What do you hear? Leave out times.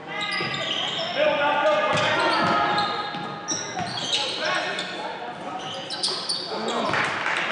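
Live basketball play in a gymnasium: a basketball bouncing on the hardwood court, sneakers squeaking, and players and spectators calling out.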